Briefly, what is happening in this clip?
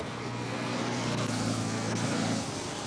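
A motor vehicle's engine droning steadily.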